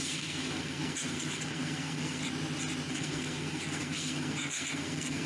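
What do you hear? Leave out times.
Steel Zebra G flex nib in a fountain pen scratching over paper in short, irregular strokes as handwriting is written: very scratchy, like scraping the page with a sewing machine needle. A steady low hum runs underneath.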